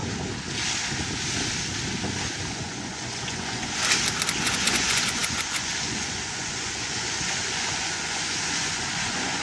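Wind buffeting the microphone over water rushing along the hull of a sailing yacht under way, briefly louder about three and a half seconds in.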